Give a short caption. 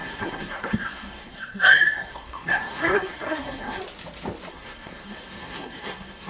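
Sixteen-day-old puppies squeaking and whimpering in short high calls.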